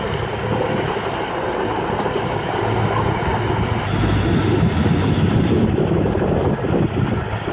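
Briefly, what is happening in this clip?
Diesel engine of a small Komatsu crawler bulldozer working under load as it pushes soil and stone, with the clatter of its tracks.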